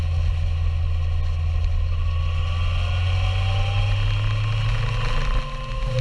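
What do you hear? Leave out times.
Motorcycle engine heard from the rider's own camera under steady wind rumble, its pitch rising and falling with the throttle.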